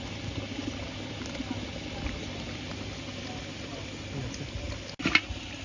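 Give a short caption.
Mutton curry bubbling at a steady boil in a large aluminium pot.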